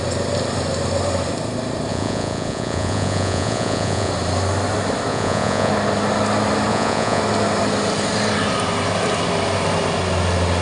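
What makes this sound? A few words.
truck engine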